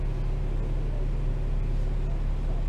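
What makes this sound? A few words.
bus engine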